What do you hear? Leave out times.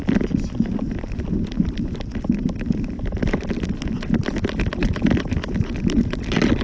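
Dense crackling and rustling from a camera strapped to a walking Yorkshire terrier's harness: the dog's fur and harness rubbing on the microphone over a low rumble.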